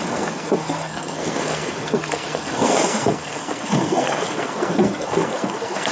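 Oars splashing and pulling through shallow creek water as a raft is rowed, with the current rippling and lapping around the boat. There are a few louder splashes, one about five seconds in.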